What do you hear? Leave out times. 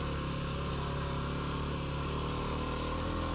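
Kawasaki KLX300's single-cylinder four-stroke dirt-bike engine idling with an even pulse.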